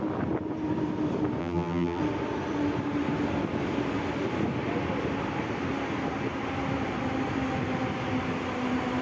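Mumbai Central Railway EMU local train running into a station, heard from aboard the coach: loud wheel and track rumble with a steady whine that slowly falls in pitch as the train slows.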